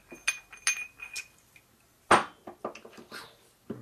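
Steel transmission gears and washers clinking against each other and the steel bench as they are handled and fitted onto a gearbox shaft: several quick ringing clinks in the first second and a half, then one louder knock a little past halfway.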